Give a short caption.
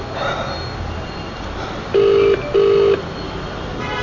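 Ringback tone of an outgoing phone call.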